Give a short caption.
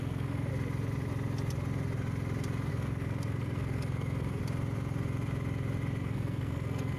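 Steady engine drone of the moving vehicle that carries the camera, at an even pace throughout.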